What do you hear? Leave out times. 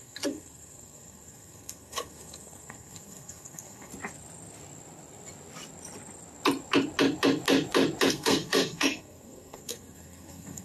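Hammer striking the front brake caliper hardware.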